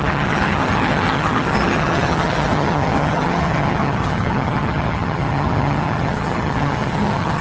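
Street traffic: a steady rush of cars passing on a city street, slowly growing quieter.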